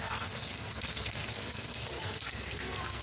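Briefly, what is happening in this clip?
Oat-crumbed chicken pieces deep-frying in hot oil: a steady sizzle with dense fine crackling.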